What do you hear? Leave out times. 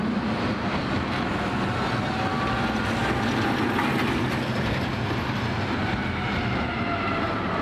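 Electric trams running on a city street.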